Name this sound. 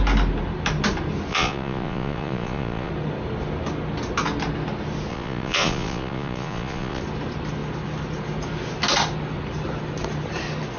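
sink tap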